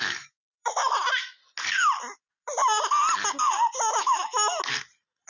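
Baby girl laughing in repeated bursts of belly laughs, with a longer run of laughter about two and a half seconds in.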